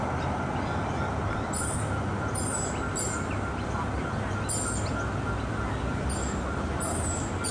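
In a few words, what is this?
birds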